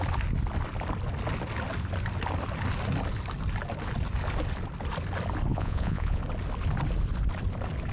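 Gusty wind rumbling on the microphone over water lapping and splashing at the shore, with a couple of brief louder knocks around the middle.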